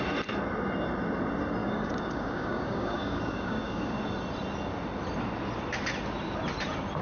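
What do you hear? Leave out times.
A train running past and away: a steady rumble of wheels on rail that slowly fades.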